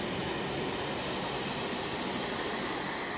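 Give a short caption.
Loud, steady hiss of a pressure washer's water jet blasting into a finned coil.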